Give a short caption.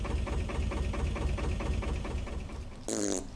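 Twin-cylinder Lister diesel engine of a narrowboat running steadily with an even beat, freshly serviced and running without an airlock.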